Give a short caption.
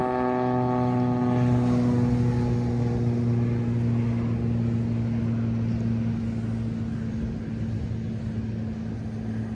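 Small propeller airplane flying over, its engine drone falling slightly in pitch and fading as it moves away, over a hiss of wind and surf.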